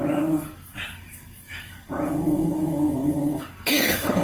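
A dog making drawn-out, grumbling moans: a short one at the start and a longer one about two seconds in. Near the end comes one sudden, loud, sharp bark.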